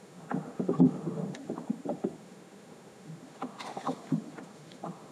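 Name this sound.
kayak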